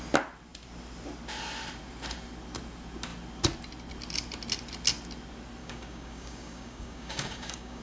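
Scattered light clicks and a few sharper knocks of hard plastic RC-car parts being handled as a wheel is fitted onto the axle of a 1/10 touring car.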